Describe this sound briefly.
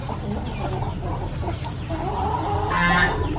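Chickens clucking.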